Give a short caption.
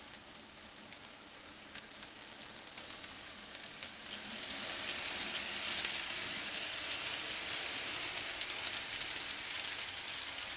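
Model freight train running on a layout track, pulled by two Penn Central GP38 model diesel locomotives: a steady crackling clatter of motors and wheels on the rails.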